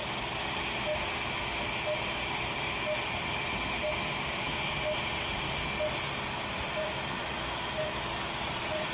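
Operating-room patient monitor giving a short, mid-pitched beep about once a second, the pulse tone following the patient's heartbeat, over a steady hiss of theatre equipment.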